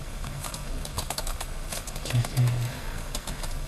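Typing on a computer keyboard: irregular runs of quick key clicks.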